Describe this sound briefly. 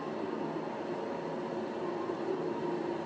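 Steady room background noise: an even hiss with a low mechanical hum and a few faint steady tones, unchanging throughout.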